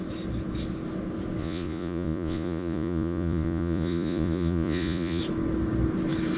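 Handling noise: short rubbing and rustling as a heavy old nata axe is lifted and turned in the hand, the strongest rub about four and a half seconds in. A steady low hum runs underneath.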